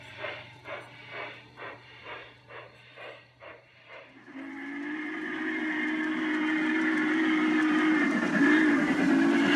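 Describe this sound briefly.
Model steam locomotives.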